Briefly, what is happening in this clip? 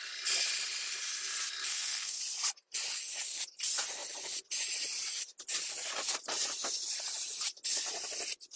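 Paint spray gun spraying, a steady hiss of air and paint.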